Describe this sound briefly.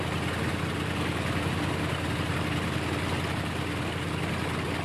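Aircraft engine sound running steadily at one speed, the engine run of a scale model Grumman Tracker with its propeller turning.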